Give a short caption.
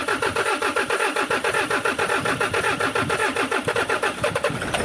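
Toyota HiAce's 2KD four-cylinder diesel engine turning over on the starter with a fast, even chugging.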